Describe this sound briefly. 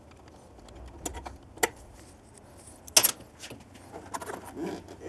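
Fuel tank of a Triumph Street Scrambler being pulled back and shifted by hand: scattered clicks, knocks and rubbing.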